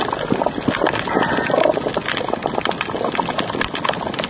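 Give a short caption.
Reef heard underwater: a steady crackle of many sharp clicks, typical of snapping shrimp on a coral reef.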